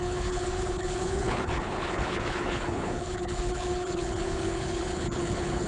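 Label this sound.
quadcopter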